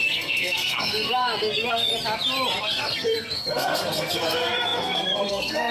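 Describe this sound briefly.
Several oriental magpie-robins (kacer) singing at once in competition, a dense run of fast chirps and trills.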